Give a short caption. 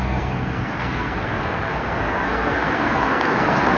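A motor vehicle going by on the road.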